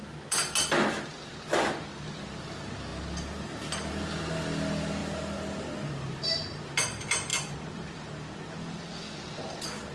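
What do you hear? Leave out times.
Scattered metal clinks and knocks from a chuck key and steel tools working the jaws of a four-jaw lathe chuck as a large steel workpiece is set and tightened, with the spindle stopped.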